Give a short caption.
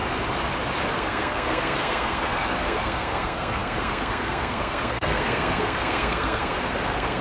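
Steady rushing noise of wind and harbour water, an even hiss with no distinct events.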